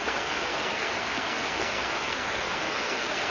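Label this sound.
hiss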